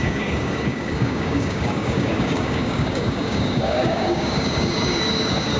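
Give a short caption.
Northern class 331 electric multiple unit pulling away along the platform: a steady rumble of the wheels on the rails with a high electric whine from its traction equipment.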